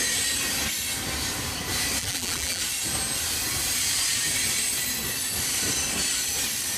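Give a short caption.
Freight train of covered hopper cars rolling past close by: a steady rumble and hiss of steel wheels on rail, with faint high wheel squeal and occasional clanks.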